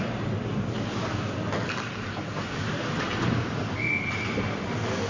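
Ice hockey rink sound during play: skate blades scraping with sharp knocks of sticks and puck. About three and a half seconds in, a referee's whistle blows one steady blast of about a second, stopping play.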